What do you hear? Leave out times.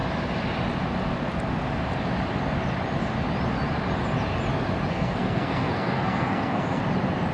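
Airbus A350-900 jet airliner's twin Rolls-Royce Trent XWB turbofans at takeoff thrust, a steady rumble as the aircraft rotates and climbs away.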